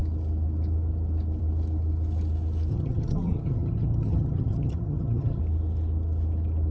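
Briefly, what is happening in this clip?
Two people chewing mouthfuls of liver wrap, with soft squishing and small crinkles of the plastic wrappers, over a steady low hum inside a car cabin.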